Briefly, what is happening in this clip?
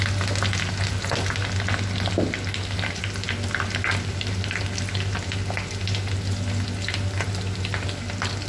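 Cauliflower and tuna balls shallow-frying in hot oil in a stainless steel pan: a steady sizzle with many small pops and crackles.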